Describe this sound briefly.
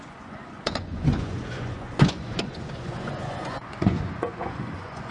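Stunt scooter wheels rolling on skatepark concrete, with several sharp clacks of the deck and wheels striking the ground as a rider attempts a barwhip.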